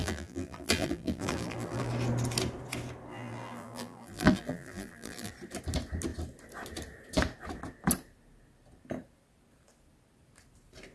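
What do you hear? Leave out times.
A tape-covered paper strip being worked by hand inside a sealed laptop fan housing to pick up trapped dust and fur: scattered small clicks, taps and rustling scrapes against the housing.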